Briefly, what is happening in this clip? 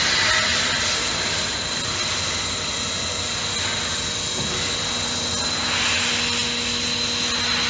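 Macc S-391 A automatic band saw for metal running, a steady mechanical drone with a constant high whine over it.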